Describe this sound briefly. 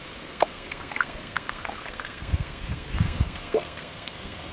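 Wooden canoe paddle pulling through calm lake water.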